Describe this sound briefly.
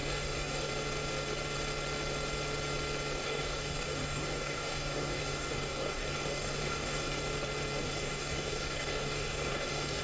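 Kawasaki Z900RS's inline-four on its stock exhaust, heard from the rider's seat at highway speed.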